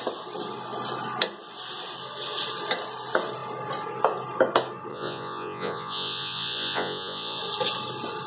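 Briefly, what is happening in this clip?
A metal slotted spoon stirring prawns, onions and capsicum in a stainless steel kadai, with irregular clinks and scrapes of metal on the pan.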